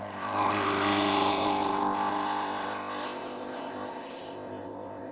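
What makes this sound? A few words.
chainsaw engine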